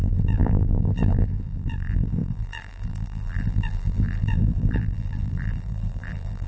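Eurasian coots giving short, repeated calls, roughly one or two a second, over a steady low rumble.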